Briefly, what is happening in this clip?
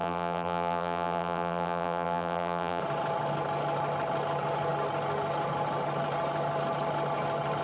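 A yacht's inboard diesel engine idling steadily, run so the crew can check the exhaust system for drips; the muffler turns out to be holed.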